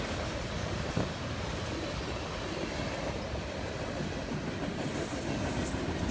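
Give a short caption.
Freight train cars rolling past at close range: a steady rumble with the rhythmic clickety-clack of wheels over rail joints.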